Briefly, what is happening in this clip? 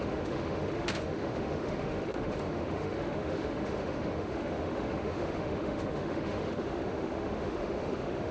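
Steady rumble of an armoured military train.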